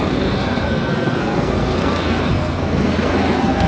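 A steady low motor rumble.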